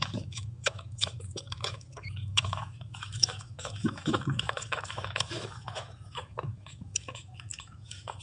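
Pinscher puppies suckling at their mother's teats: rapid, irregular wet smacking and sucking clicks, over a faint low steady hum.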